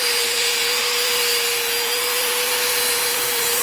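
Angle grinder fitted with a stainless steel wire wheel running at a steady whine, its bristles hissing as they brush a TIG weld on a Hastelloy pipe coupon to clear off surface contamination between passes.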